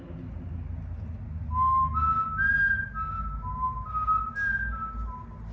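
A man whistling a short, slow tune of about ten clear single notes, starting about one and a half seconds in and stopping about five and a half seconds in.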